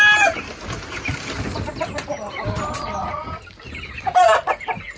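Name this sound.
chicken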